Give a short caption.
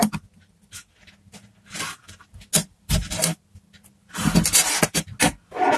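Thin wires and an earphone cable being handled and twisted together on a tabletop: irregular scrapes, rustles and small clicks.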